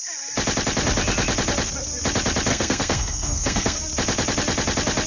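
Rapid automatic gunfire in three long bursts, broken by short pauses about two and three and a half seconds in.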